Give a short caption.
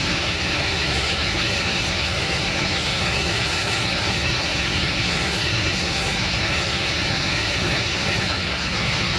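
Sawmill band saw running steadily while its blade rips lengthwise through an old, hard teak log: a continuous machine drone with the noise of the cut over it.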